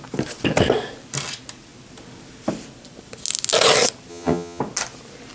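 Cardboard product box being opened by hand: light taps and handling noises, with a brief tearing sound about three seconds in.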